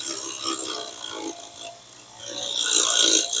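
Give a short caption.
Gas-powered walk-behind sidewalk edger running, its blade cutting the lawn edge along a sidewalk.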